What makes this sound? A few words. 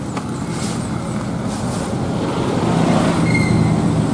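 vehicle engine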